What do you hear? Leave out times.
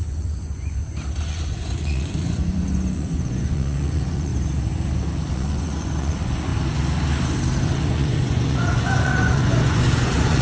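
Outdoor background of a steady low rumble.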